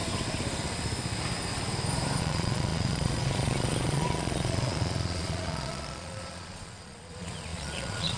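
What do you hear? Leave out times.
Outdoor ambience.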